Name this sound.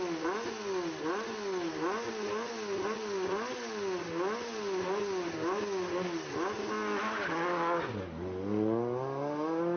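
car engine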